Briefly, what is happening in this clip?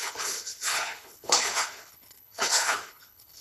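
Bread dough being worked out of a stainless steel mixing bowl by hand onto a floured board: a string of about seven short scraping and rubbing sounds at uneven intervals.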